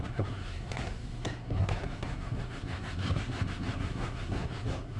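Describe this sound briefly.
Cloth wiping and rubbing across the glass of an iPad 4 touchscreen: a faint, continuous rubbing with a few light clicks scattered through it.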